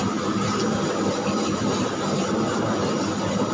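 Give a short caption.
Handheld whiteboard eraser rubbing back and forth across a whiteboard, wiping it clean, over a steady background hum.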